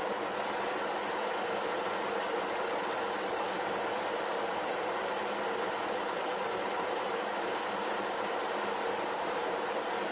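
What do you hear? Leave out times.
1K62 screw-cutting lathe running steadily with a whirring gear whine while a drill in the tailstock chuck bores into the spinning hexagon bar stock.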